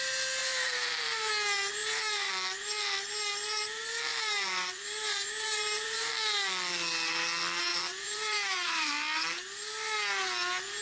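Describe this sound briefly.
Dremel rotary tool with a grinding bit running at high speed, grinding into a wooden CO2 dragster body. Its whine dips and wavers in pitch again and again as the bit bites and is eased off, with a rasping grinding noise over it.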